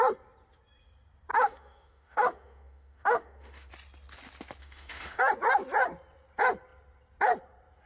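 A Weimaraner barking in short, sharp single barks, roughly one a second with a quick run of three about halfway through. He has his nose at the end of a drainage pipe and is barking at small animals hiding inside it.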